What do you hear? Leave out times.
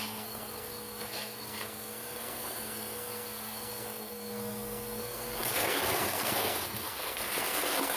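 Bissell upright vacuum cleaner running on carpet as it sucks up plastic bottle caps and fake coins, which rattle and crunch through the nozzle.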